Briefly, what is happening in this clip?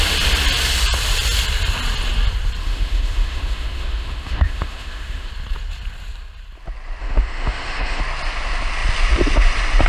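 Off-road 4x4 driving across a rocky riverbed and through shallow water: a steady rumble of wind on the exposed camera and the vehicle, with water splashing under the wheels and many scattered knocks from gravel and the jolting suspension.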